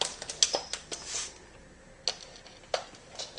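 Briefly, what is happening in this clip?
A cat's claws and paws scrabbling and tapping at a sliding glass door and its metal frame.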